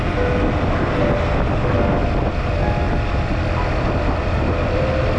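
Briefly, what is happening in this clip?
Riding on a motorcycle: steady wind rush and rumble on the microphone over the engine and road noise.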